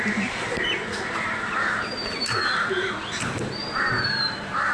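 Crows cawing repeatedly, with a thin falling whistle from another bird a couple of times.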